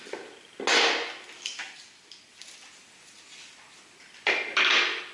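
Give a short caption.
A thin plastic container mold is pried and pulled off a cast epoxy blank, giving loud scraping, crackling and knocking bursts.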